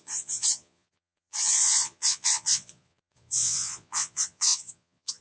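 Black Sharpie marker drawing on a paper legal pad: two longer strokes for the lines and several short, quick strokes for the arrowheads.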